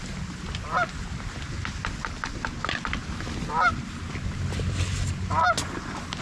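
Canada goose honking: single honks a second or two apart, with a quick run of about six short, sharp clucks between one and a half and two and a half seconds in.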